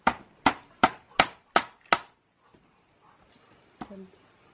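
A heavy knife pounding boiled bamboo shoots flat on a plastic cutting board. A run of about six sharp strokes comes at nearly three a second, then there is a pause of about two seconds and one more stroke near the end.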